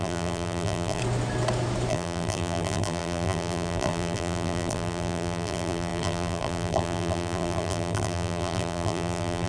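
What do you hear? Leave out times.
Irregular light metallic clicks and ticks of a lock pick working the pins of a Mako M2 six-pin SFIC core under tension, the pick lifting and tapping pins one at a time. A steady low hum sits underneath.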